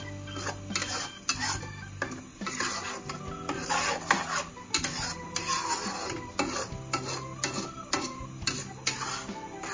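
A metal spatula repeatedly scraping and stirring a thick, wet spice paste in a black iron wok, with irregular clatter and scrape strokes and a sizzle as the paste cooks down. The paste is dry-cooked without oil until its water boils off.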